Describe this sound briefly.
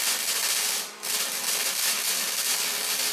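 Arc welding on 2x2 steel tubing.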